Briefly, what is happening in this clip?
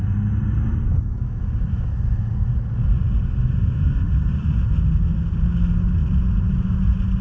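Snowmobile running along a snowy trail.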